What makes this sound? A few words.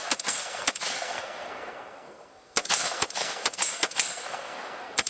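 rifle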